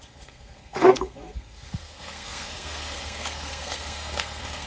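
A short, loud call about a second in, then a steady rustling hiss with a low rumble and a few faint crackles as long cut palm fronds are lifted and dragged across the ground.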